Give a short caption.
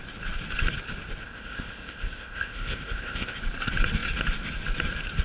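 Mountain bike descending a rough forest trail: tyres running over dirt, roots and rock, with frequent knocks and clatter from the bike under a steady high hum.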